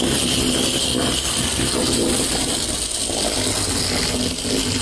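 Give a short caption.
Small single-cylinder 009-gauge live steam locomotive running with a steady hiss, after a few light metallic clicks.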